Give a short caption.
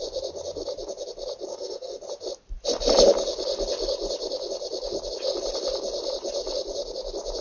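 Stylus tip scratching across a tablet's glass screen while colouring in.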